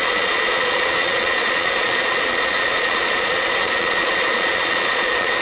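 Helicopter in flight: turbine engine and rotor noise, a loud steady rush with a steady high whine over it.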